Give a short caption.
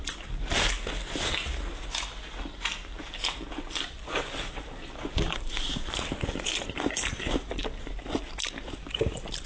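A person peeling and eating large prawns close to the microphone.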